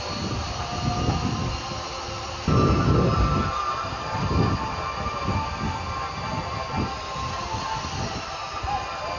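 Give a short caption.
Several sustained, horn-like tones held steadily over a background of crowd noise.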